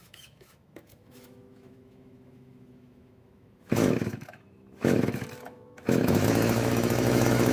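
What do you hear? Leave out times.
Small 25cc Echo two-stroke string-trimmer engine on an RC truck being started: two brief bursts.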